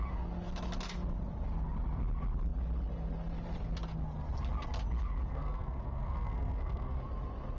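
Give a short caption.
Ford Focus I 1.6-litre 16-valve four-cylinder petrol engine heard from inside the cabin, its revs rising and falling as the car is driven hard round a track, with tyres squealing at times and a few short knocks.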